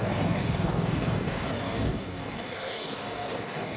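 Street traffic: a motor vehicle's engine rumbling loudly for about the first two seconds, then easing off into steady road noise.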